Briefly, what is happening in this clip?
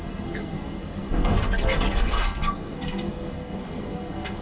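Hydraulic excavator running, heard from inside the cab: a steady engine hum with a faint steady whine.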